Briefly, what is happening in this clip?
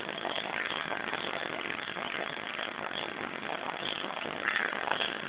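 Scattered short bird calls over a steady hiss.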